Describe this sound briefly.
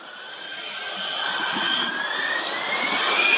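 Airbus A319's twin jet engines spooling up to takeoff power.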